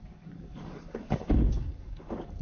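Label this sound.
thud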